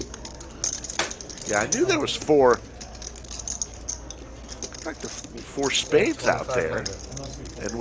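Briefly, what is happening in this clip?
Poker chips clicking and clattering, handled and riffled in players' fingers, with many small clicks throughout. Low voices are heard a few times.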